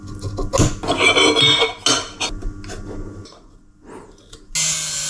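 Metal clinks and scraping as a steel vernier caliper is set against aluminium angle profiles and the pieces are handled on a steel worktable. About five seconds in, a steady electric power-tool whine starts abruptly.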